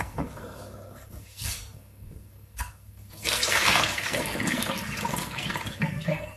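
A plastic box's clip-on lid comes off with a few light clicks. Then, from about three and a half seconds in, brine is poured out through a metal sieve into a stainless steel sink and splashes for a couple of seconds as it drains off the salted ragworms.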